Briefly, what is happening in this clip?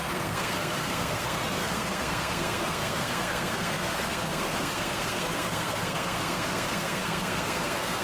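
Small garden cascade: water spilling over several rock ledges into a shallow rocky pool, a steady, even rushing and splashing.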